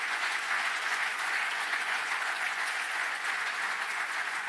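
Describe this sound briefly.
A large audience applauding, steady clapping throughout.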